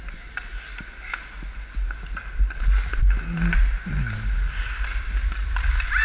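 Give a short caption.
Ice hockey play heard from a skater's own camera: skate blades scraping the ice and sharp clicks of sticks and puck over a steady low rumble from the moving camera.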